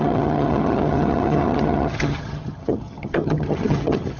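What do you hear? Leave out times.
Steady hum of an EcoFlow Wave portable air conditioner running on its low setting, with one clear tone over a low drone.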